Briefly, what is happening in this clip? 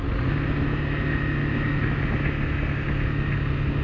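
Honda CRF250 Rally's single-cylinder four-stroke engine running steadily under way, with wind on the microphone.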